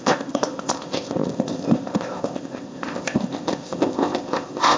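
Fingers picking and peeling at the packing tape of a cardboard box being opened by hand: scattered crinkles, scratches and sharp ticks, with a louder tearing rustle near the end.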